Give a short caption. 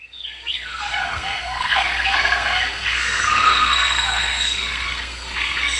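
Many birds chirping and calling over one another, with a steady low rumble underneath.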